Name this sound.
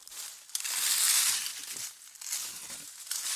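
tree branch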